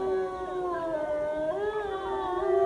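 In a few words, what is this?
wolf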